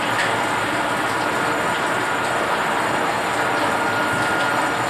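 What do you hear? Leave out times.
Water running steadily from a bathtub shower into the tub, splashing as it rinses a dog's coat, with a faint steady high whistle under it.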